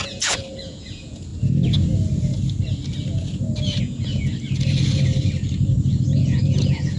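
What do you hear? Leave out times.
Outdoor ambience with small birds chirping in the background.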